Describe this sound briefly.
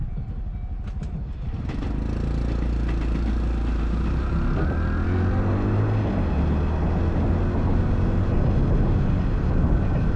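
Honda Cub 125 cc single-cylinder motorcycle engine and exhaust while riding.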